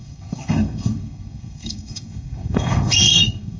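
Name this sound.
canary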